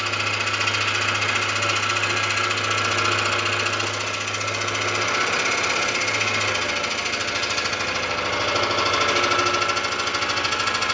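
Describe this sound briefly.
Scroll saw running steadily, its fine blade cutting through a thin brass bar backed by plywood.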